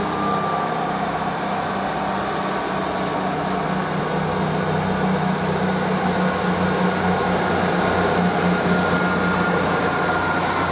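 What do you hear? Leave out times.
Class 159 diesel multiple unit passing close by, its underfloor Cummins diesel engines drumming steadily with a high whine.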